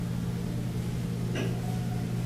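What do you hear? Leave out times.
A steady low hum, with a few faint rustles and ticks as yarn is pulled and unravelled from a knitted piece near the microphone.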